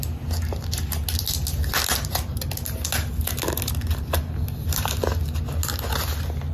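Fingers picking at and peeling tape off the rim of a clear plastic deli-cup lid: irregular crinkles and crackles with sharp plastic clicks, loudest a little after one and a half seconds in.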